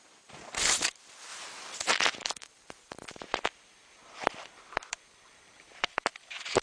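Handling noise from a small camera picked up out of the snow: fingers and snow rubbing, scraping and knocking on the microphone, with irregular crunches and sharp clicks.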